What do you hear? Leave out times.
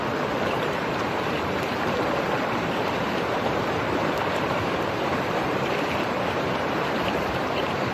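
Fast river running over rapids: a steady, even rush of white water.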